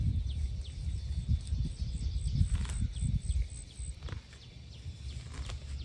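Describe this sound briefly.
Insects chirping in the background.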